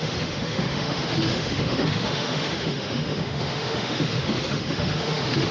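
Wind buffeting the microphone over water rushing past a small sailboat's hull as it sails fast and heeled, with spray hissing. A sharper splash hits about a second in and again near the end.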